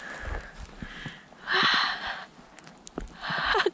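A person's breathing close to the microphone: two audible breaths, a louder one about two seconds in and another near the end.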